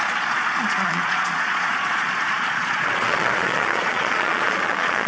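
Audience applauding: a dense, steady clapping from a large crowd.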